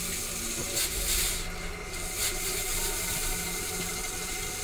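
Shower head spraying steadily, a continuous rush of water with a low steady hum beneath it.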